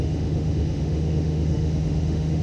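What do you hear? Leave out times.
Mercedes-Benz Citaro O530 city bus diesel engine and drivetrain heard from inside the passenger cabin as a low rumbling drone.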